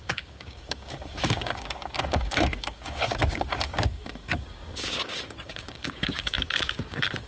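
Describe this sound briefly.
Hands working a thin cable behind a car's dashboard trim panels: scattered sharp plastic clicks and knocks with bursts of rustling and scraping.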